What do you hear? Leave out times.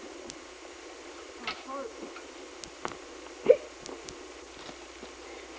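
Steady hiss of an old VHS camcorder recording.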